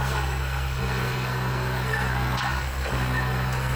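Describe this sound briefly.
Bulldozer engine running steadily at an even speed.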